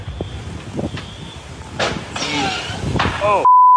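Steady rushing noise of a wind-driven wildfire broken by several sharp bangs, which the person filming takes for cars exploding, with a man's alarmed exclamations. Near the end a steady beep tone cuts in, a censor bleep over a word.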